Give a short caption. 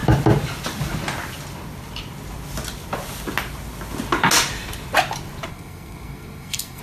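Intermittent clicks, knocks and light rattles of black plastic enclosure halves and small tools being handled and set down on a workbench cutting mat.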